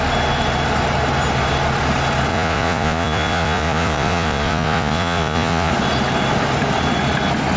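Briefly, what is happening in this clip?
Diesel engines of heavy earthmoving machinery running steadily, with reversing alarms beeping over them.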